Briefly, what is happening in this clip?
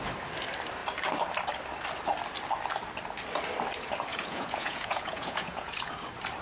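A bear eating wet grain porridge from a trough, a run of irregular wet smacks and chewing clicks.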